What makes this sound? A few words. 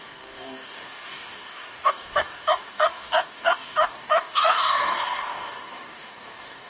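wild turkey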